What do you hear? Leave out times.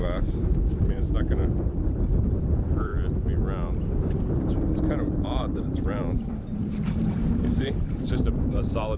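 Wind rumbling on the microphone, with faint voices underneath.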